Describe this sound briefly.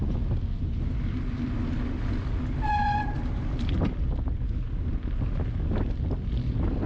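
Wind buffeting the microphone while riding, a dense low rumble throughout.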